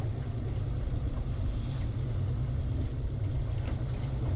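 Steady low rumble of wind buffeting the microphone on an open boat in choppy sea.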